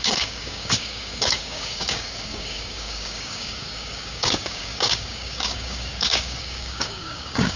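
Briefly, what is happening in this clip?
A run of sharp, irregular clicks and snaps, some in quick pairs or small clusters, about twenty in all over a faint steady background.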